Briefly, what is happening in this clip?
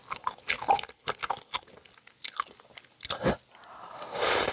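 Close-miked eating of cheesy instant ramen noodles: wet chewing and mouth smacks in quick irregular clicks.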